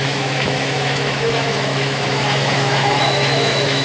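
Steady hum and drone of factory machinery running, with a thin high whine joining about three seconds in.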